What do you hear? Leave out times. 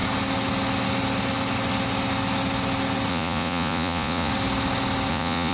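Case 1570 tractor's six-cylinder turbocharged diesel engine running steadily under load while pulling a five-bottom plow.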